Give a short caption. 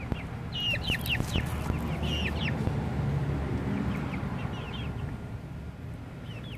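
Young Cornish Cross and Australorp chickens peeping.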